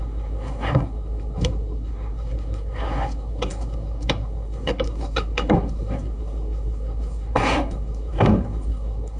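Kitchen handling sounds as refrigerated cinnamon rolls are separated and set in a baking pan: scattered light clicks and rustles, with two sharper knocks about five and a half and eight seconds in, over a steady low hum.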